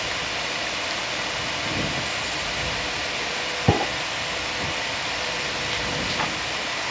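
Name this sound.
microphone hiss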